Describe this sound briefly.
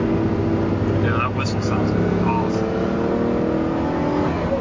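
Noble M400's twin-turbocharged 3.0-litre Ford Duratec V6 heard from inside the cabin under way on the highway.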